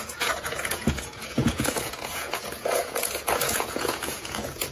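Paper label stock rustling and crinkling as it is handled and fed into a thermal label printer, with a few light knocks from the printer's plastic housing.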